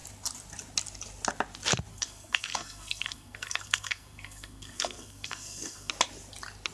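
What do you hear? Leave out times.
Shiba Inu chewing a small milk-flavoured bone chew, with irregular crunches and sharp clicks of its teeth throughout, over a low steady hum.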